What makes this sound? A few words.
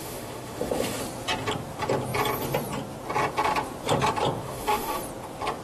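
shock absorber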